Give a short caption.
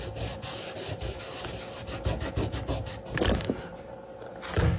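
Paper towel rubbed back and forth over the plastic top of an RV fresh-water tank, wiping it clean with rubbing alcohol in irregular strokes.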